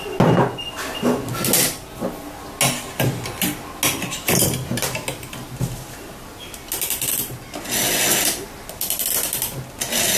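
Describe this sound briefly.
A bird chirping in the background.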